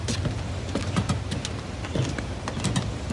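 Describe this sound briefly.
Footsteps on the wooden planks of a lake dock.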